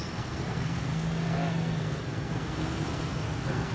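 Loud, steady low hum and rumble of motor traffic running nearby.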